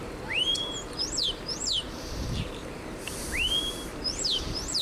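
European starling whistling: a whistle that slides up and levels off, followed by a few sharp whistles that sweep down. The phrase comes twice.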